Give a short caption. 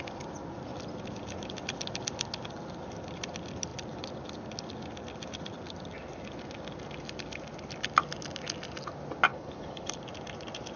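Small animal feeding at food put out on a window sill: scattered sharp taps and clicks.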